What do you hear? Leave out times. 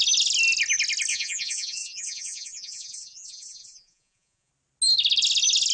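Birdsong recording laid on as an intro sound.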